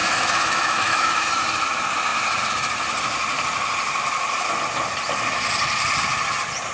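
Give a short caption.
Clay pot of braised balut simmering over a wood fire: a steady hiss with scattered crackles.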